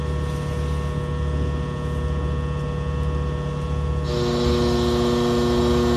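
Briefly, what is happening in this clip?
Ship's engine running with a steady low drone.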